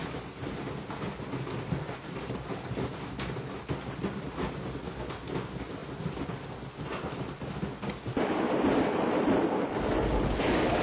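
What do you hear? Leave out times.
Large hailstones pelting down hard, a dense noise of many hailstone impacts on pavement and nearby cars.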